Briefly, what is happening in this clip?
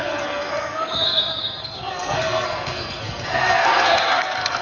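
A volleyball rally echoing in a school gymnasium: the ball is struck with sharp slaps while players and spectators shout.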